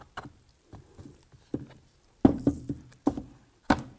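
A glitter-coated stretched canvas bumped against a tabletop to knock loose glitter down its face: a few light taps, then three louder knocks in the second half.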